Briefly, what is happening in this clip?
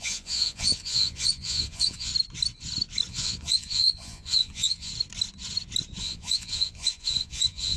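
Bow drill being worked.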